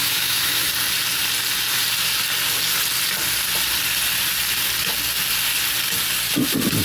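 Bacon strips sizzling steadily in a nonstick skillet, with a few light clicks of a metal fork against the pan as the strips are pulled apart.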